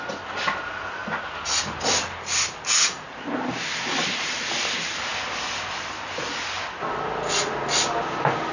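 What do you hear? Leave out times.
Close-up household cleaning sounds: light knocks as things are set down on white wooden furniture, and a cloth rubbing and wiping the surfaces, with several groups of short hissy swishes.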